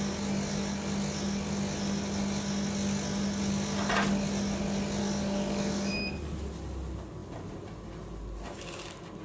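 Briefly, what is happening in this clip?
Steady hum of a rolled-ice-cream cold-plate machine's refrigeration compressor, with sharp clicks and scrapes of a metal spatula against the steel pan as the frozen cream is scored and rolled.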